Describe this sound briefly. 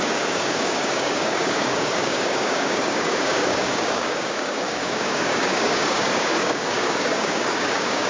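Water rushing steadily down an icy waterfall, heard from its base.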